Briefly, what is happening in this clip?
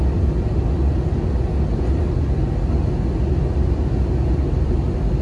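Steady, loud cabin rumble of an Airbus A320 airliner on approach, with engine and rushing airflow heard from inside the cabin. The sound holds even and unchanging throughout.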